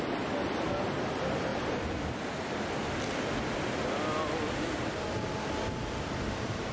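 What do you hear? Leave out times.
Ocean surf washing onto the beach, with wind buffeting the microphone: a steady, dense rush of noise heaviest in the low end.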